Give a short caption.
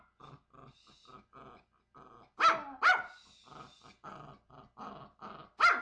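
Pomeranian barking.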